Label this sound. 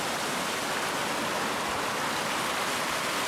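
creek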